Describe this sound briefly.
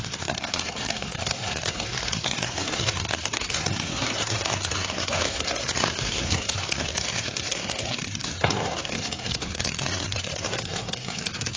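Phantom Storm Runner ground fountain firework spraying sparks: a steady, dense crackling hiss.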